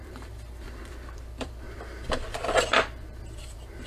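Hands handling a paper card and stickers on a tabletop, with faint clicks and then a short rustle ending in a sharp tap about three seconds in, as a ruler is laid on the card.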